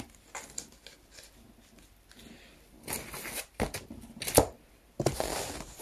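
Paper being handled close to the microphone: faint rustling and shuffling with a few light knocks, the sharpest about two-thirds of the way through, then a longer rustle near the end.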